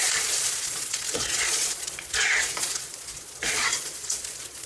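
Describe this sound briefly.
Wooden spatula stirring and scraping coconut rice around a non-stick pan, a swish with each irregular stroke over a light sizzle from the still-hot pan.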